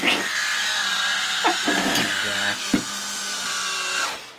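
Battery-powered electric wine opener's small motor whirring steadily as it turns its corkscrew in a wine bottle's cork, then cutting off about four seconds in.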